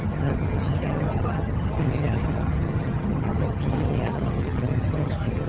Screeching train with its grinding of brakes. Then halfway across busker playing bagpipes.
London, UK, 16 May, ~15:00